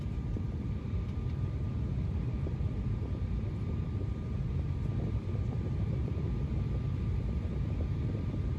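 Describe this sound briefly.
Cabin noise inside an Embraer ERJ-175 airliner on final approach: a steady deep rumble of airflow and its GE CF34 turbofan engines, with a faint steady engine whine.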